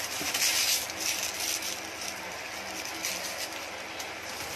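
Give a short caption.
Plastic wrap crinkling and light knocks as a plastic-wrapped air fryer is handled in its cardboard box.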